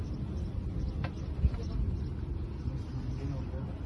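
A small boat's engine running with a steady low drone while the boat moves over the water. A single knock comes a little under one and a half seconds in.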